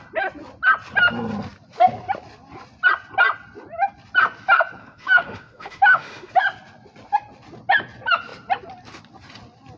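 A pit bull terrier working a springpole tire makes short pitched cries, two or three a second, as it hangs on and tugs.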